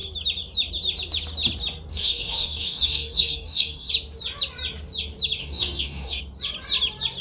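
Many newly hatched chicks peeping without pause: rapid, overlapping high-pitched cheeps, several a second, over a low steady hum.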